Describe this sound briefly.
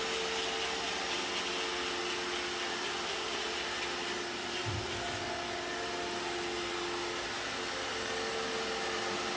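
iRobot Roomba e5 robot vacuum cleaning a wooden floor: a steady whir of its suction and brush motors, with a hum whose tones come and go as it moves. There are a few light knocks along the way.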